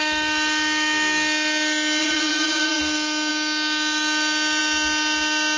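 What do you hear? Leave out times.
Heyner Cyclonic Power PRO 12 V, 138 W car vacuum cleaner running off a computer ATX power supply, its motor giving a steady, high-pitched whine.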